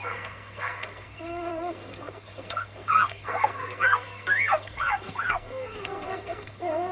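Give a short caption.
Five-day-old Golden Retriever puppies squeaking and whimpering while nursing: many short squeaks that slide up and down in pitch.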